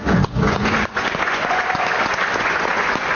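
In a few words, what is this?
applause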